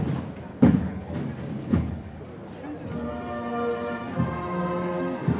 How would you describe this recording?
Anniversary of the Vision of Saint Pelagia. People talking on the street while waiting for the litany of Saint Pelagia to approach. While it approaches and it goes by, we hear the band playing wind instruments and percussion and then we hear again people talking. Recorded with Zoom by the soundscape team of E.K.P.A. university for KINONO Tinos Art Gathering.